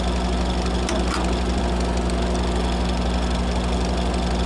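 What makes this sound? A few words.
machine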